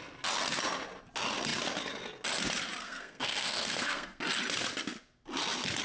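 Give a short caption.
Die-cast toy cars crashing and tumbling on a wooden floor.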